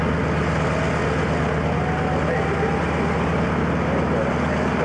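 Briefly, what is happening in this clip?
Radial engines of two Boeing Stearman biplanes idling steadily on the ground, propellers turning.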